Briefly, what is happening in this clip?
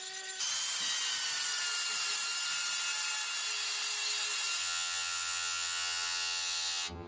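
Electric angle grinder with a flap disc grinding down welds on a steel shovel blade: a steady motor whine over a hissing grind.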